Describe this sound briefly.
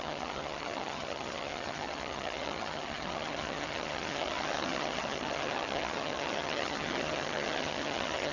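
Water rushing down a concrete irrigation channel and splashing over its stepped drops.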